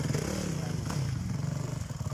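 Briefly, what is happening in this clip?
Dirt bike engine running and revving up and down while the bike is ridden through a shallow, rocky creek, with water splashing around the wheels.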